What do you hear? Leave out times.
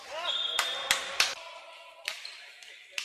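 Basketball being dribbled and bouncing on a hardwood court in a large, echoing sports hall, with short high sneaker squeaks and players calling out.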